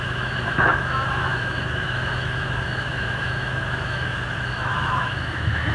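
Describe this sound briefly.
Cattle barn ambience: a steady low hum and background noise as steers feed on hay.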